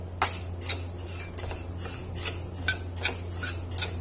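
A spoon stirring and scraping fenugreek and black mustard seeds around a steel pan as they dry-roast, giving irregular clicks and scrapes several times a second over a steady low hum.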